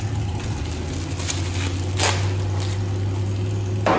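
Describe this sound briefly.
Plastic packaging of a new multi-layer steel head gasket crinkling as it is opened.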